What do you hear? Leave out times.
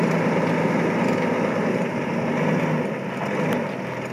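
Caterpillar C13 inline-six diesel of a 2005 Kenworth T800 tractor running steadily as the truck pulls slowly away.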